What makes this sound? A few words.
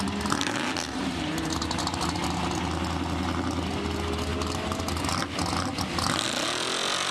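truck engine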